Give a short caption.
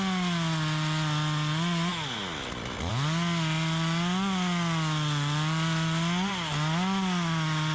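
Chainsaw cutting wood: the engine runs at high revs, its pitch wavering as the chain works through the cut.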